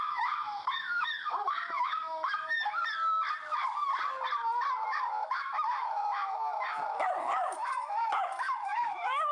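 Schnauzer howling, a loud, long wavering howl that starts abruptly and keeps going, its pitch sliding up and down.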